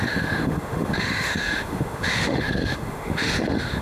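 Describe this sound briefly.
A crow cawing repeatedly.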